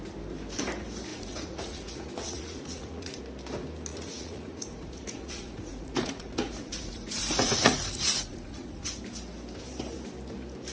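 Handling noises as a swing-top glass jar is put into a refrigerator: scattered small clicks and knocks, a louder clatter about seven seconds in as the jar goes onto a shelf, and the refrigerator door knocking shut near the end.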